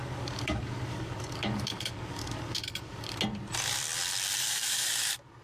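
Cordless ratchet backing out a turbocharger-to-exhaust-manifold bolt: a few separate clicks and knocks of the tool on metal, then the ratchet runs steadily for about a second and a half and stops suddenly.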